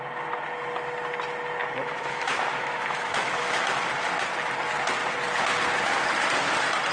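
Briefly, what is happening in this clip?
1920 paper bag machine running steadily under power.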